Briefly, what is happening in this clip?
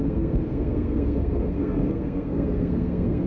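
VT98 Uerdinger railbus running along the track, heard from inside the railcar: its underfloor diesel engine gives a steady low rumble.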